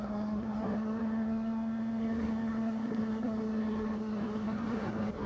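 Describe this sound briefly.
2003 Kawasaki ZX-6R 636 inline-four sport-bike engine under way with wind noise.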